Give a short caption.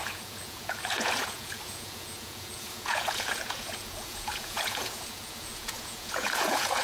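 Hooked rainbow trout thrashing at the pond surface.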